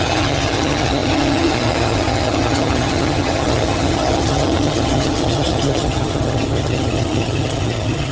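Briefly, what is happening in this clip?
A workshop machine's electric motor coasting down after being switched off: a steady running hum whose high whine slowly falls in pitch while the whole sound gradually fades.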